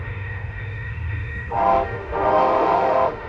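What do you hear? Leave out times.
Passenger train horns sounding repeated long and short blasts at a grade crossing, over the low rumble of a train moving along the platform.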